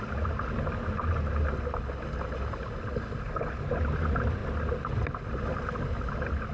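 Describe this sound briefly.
Water rushing and splashing along the hulls of a Hobie Tandem Island trimaran under sail, with wind buffeting the microphone.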